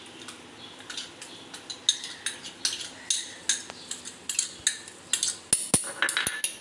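A steel spoon scraping and tapping spice paste out of a glass bowl onto prawns in a steel bowl: a run of quick clinks and scrapes, denser and louder in the second half, with a few sharper knocks near the end before it stops.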